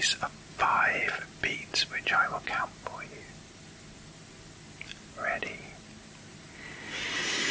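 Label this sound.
whisper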